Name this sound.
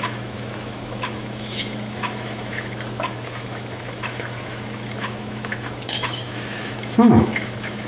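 fork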